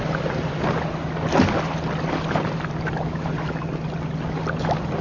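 Sea water rushing and splashing past a sailing yacht's hull, with wind noise and a steady low hum underneath.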